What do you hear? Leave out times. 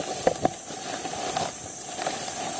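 Steady high-pitched drone of tropical forest insects, with irregular footsteps through shallow stream water and swishing through grass and undergrowth.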